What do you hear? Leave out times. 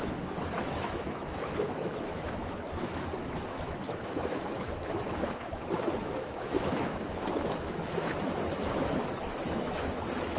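Shallow river water flowing and splashing steadily, with sloshing as people wade through it.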